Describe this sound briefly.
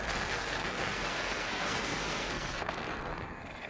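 Onboard sound of a small electric RC floatplane (Ares Gamma Pro) flying: motor and propeller whine gliding up and down in pitch over wind rush.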